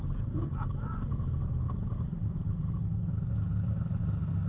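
An outboard drag boat's engine running steadily, heard from on board.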